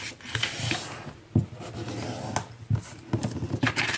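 A sheet of patterned paper being folded in half and creased by hand against a tabletop, then opened: soft rustling and scraping, with scattered small clicks and one sharper click about one and a half seconds in.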